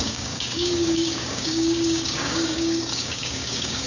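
Water running and splashing faintly in a kitchen sink, with a few soft clinks. Three short, steady, faint tones sound in the background about one, two and three seconds in.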